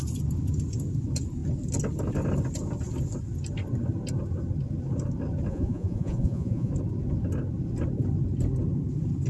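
Car driving at low speed, heard from inside the cabin: a steady low rumble of engine and road noise, with a few faint ticks.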